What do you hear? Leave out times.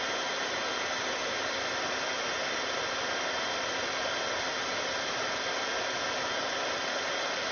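Steady rushing noise of blowing air, even in level throughout, with a faint steady hum and thin whistling tones.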